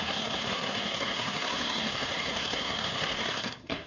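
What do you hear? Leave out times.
Industrial straight-stitch sewing machine running steadily at speed, stitching a long seam.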